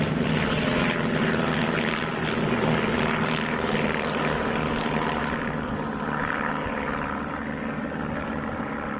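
Engines and propellers of several light single-engine aerobatic aircraft flying overhead in formation: a steady propeller drone that slowly fades over the last few seconds.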